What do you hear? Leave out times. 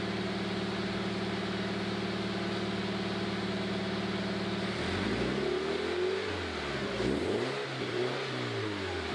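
Toyota 86 2.0-litre flat-four engine breathing through a Zeta Performance aftermarket catback exhaust. It idles steadily.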